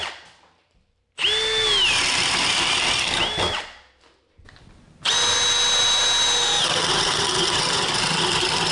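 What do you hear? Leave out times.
Milwaukee M12 FUEL hammer drill boring a spade bit through a pine 2x4: four long runs of motor whine, the pitch sagging under load and recovering, with pauses between holes.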